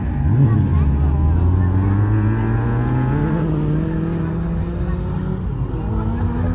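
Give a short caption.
Race car engine in an autocross heat on a dirt track, revving hard, its note climbing under acceleration and dropping back at gear changes and corners, over and over.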